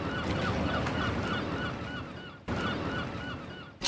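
A flock of water birds calling over and over, several rapid arched calls a second, thinning out and fading after about two and a half seconds. A single sharp, loud click about four seconds in.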